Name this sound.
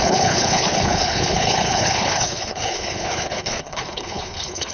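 vehicle engine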